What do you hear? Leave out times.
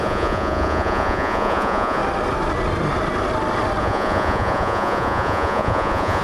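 Motorcycle riding along, its engine running under a steady loud rush of wind and road noise on the microphone.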